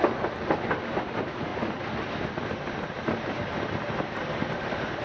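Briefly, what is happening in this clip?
CP 2000 series electric multiple unit running on the track, heard from an open window: steady wheel-on-rail and wind noise with a faint whine drifting down in pitch.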